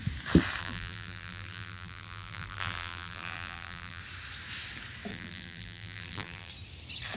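Small fire crackling and hissing as it gets going: a steady hiss with a few sharp crackles.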